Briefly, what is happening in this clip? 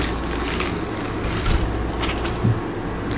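Unboxing handling noise: plastic bags crinkling and rustling, with cardboard and foam packaging scraping, over a steady low hum.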